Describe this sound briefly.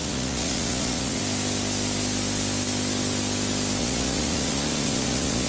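Steady, faint electrical hum with a stack of even overtones over a light hiss: an empty audio track with only line noise, and no applause heard.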